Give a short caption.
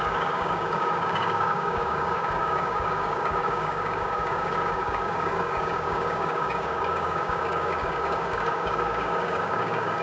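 Drill press running steadily, its 4 mm steel-drilling bit cutting into the metal rivet on the underside of a Tomica die-cast minicar to drill it out. A steady motor hum is heard throughout.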